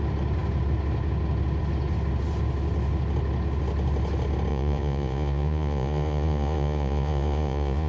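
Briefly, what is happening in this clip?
Cummins ISL9 inline-six diesel of a NABI 40-SFW transit bus heard from on board, running at a steady low hum.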